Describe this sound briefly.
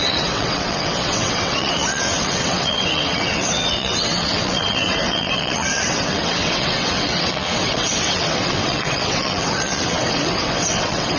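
Outdoor ambience: birds giving short high chirps again and again over a steady high-pitched insect drone and a low background hiss.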